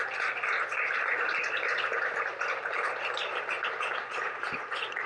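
Small audience applauding in a small room, strongest in the first seconds and dying down toward the end.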